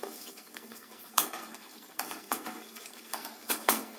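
Spatula stirring thick curry gravy in a non-stick kadai: wet stirring sounds with several sharp knocks of the spatula against the pan.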